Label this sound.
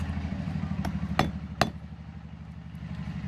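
cleaver chopping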